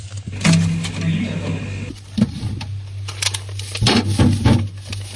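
Plastic food containers and fridge shelves or a crisper drawer being handled, giving a series of knocks and clatters of plastic, over a steady low hum.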